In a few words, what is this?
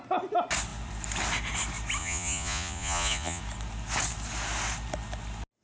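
cat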